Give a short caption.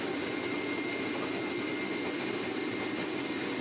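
A ⌀70 LDPE blown film extruder line running in production: a steady, loud, unchanging machine drone.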